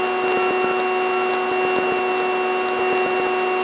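Steady cabin drone of a Piper Aztec twin in cruise on its right engine alone, the left engine shut down with its propeller feathered: an even hum with several held tones from the running engine and propeller.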